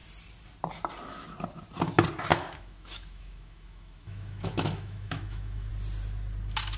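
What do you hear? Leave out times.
A kitchen knife peeling and cutting apples into chunks over a bowl: irregular clicks, scrapes and taps of the blade through the fruit and against the bowl.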